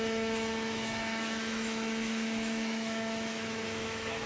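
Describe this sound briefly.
Horizontal cardboard baler running: a steady machine hum with two held tones over an even rushing hiss.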